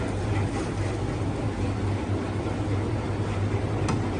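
A steady low mechanical hum, like a kitchen appliance or fan running, with a few light clicks near the end.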